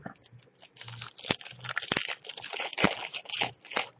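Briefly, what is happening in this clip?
Foil wrapper of a baseball trading-card pack being torn open and crumpled by hand.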